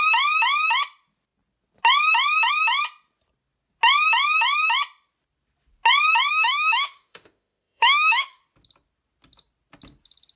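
Alarm siren sounding a fire alarm from a DSC PC1515 security panel, set off by the smoke detector's test button: loud bursts about a second long, one every two seconds, each a quick warble of four chirps. It stops near the end as the disarm code is keyed in, and the DSC keypad gives a few short high beeps, then a faster run of beeps.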